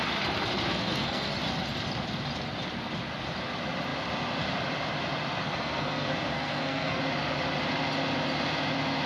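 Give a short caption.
Heavy trucks driving past on a dirt road.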